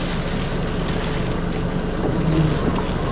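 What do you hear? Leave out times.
A vehicle's engine idling steadily, heard from inside the cabin, under a constant haze of typhoon wind and rain noise.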